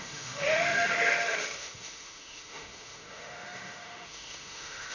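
Sheep bleating: one loud, drawn-out bleat about half a second in, lasting about a second, then a fainter bleat about three seconds in.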